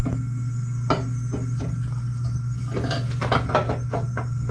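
Scattered light clicks and knocks of a metal fan shroud being handled and fitted onto a small two-stroke engine, busiest in the second half, over a steady low hum.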